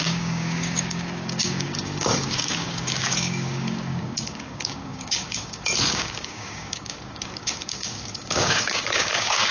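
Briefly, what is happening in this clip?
Keys and brass lock cylinders jangling and clinking as they are handled on a glass counter.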